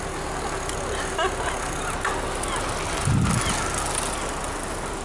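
Bicycle riding along a paved path, heard from the moving rider: a steady rush of tyre and wind noise with a few light clicks and rattles, and a brief low thump about three and a half seconds in.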